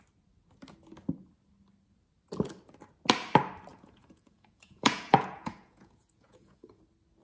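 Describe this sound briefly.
Thick yellow slime squeezed out of a soft plastic squeeze bottle into a bowl of slime: irregular wet clicking and crackling as the slime squelches out of the nozzle and the bottle is pressed.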